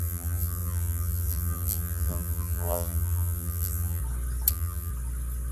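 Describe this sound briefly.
Lock pick and tension wrench working the pin stack of an all-brass Yale 7-pin padlock: small, sharp metallic clicks, a handful at irregular intervals.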